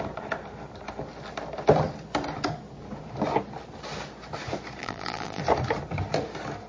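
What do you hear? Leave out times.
Hands handling things, most likely a packaged salad being opened: scattered irregular clicks, taps and rustles, a few sharper ones standing out.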